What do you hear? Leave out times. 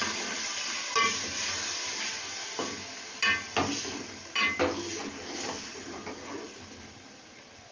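Potato-and-chicken curry sizzling in an aluminium pot just after a glass of water has been added, the hiss slowly dying away, while a steel ladle stirs it and clinks sharply against the pot about half a dozen times.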